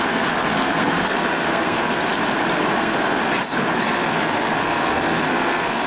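Steady rushing of river water through a rapid, a constant even hiss, with a brief sharper hiss about three and a half seconds in.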